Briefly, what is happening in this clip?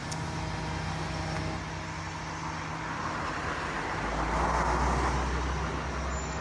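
Urban road-traffic ambience: a steady low hum under continuous distant traffic noise.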